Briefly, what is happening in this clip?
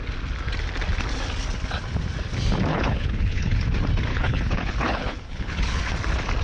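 Wind rushing over the microphone of a mountain bike ride-along camera, with tyre rumble and the clicking rattle of the bike on a dirt trail. The rush swells louder briefly a few times.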